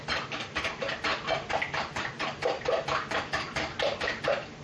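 Hand whisk beating eggs in a glass bowl: a quick, even run of clicking strokes of the wire whisk against the glass, about five or six a second.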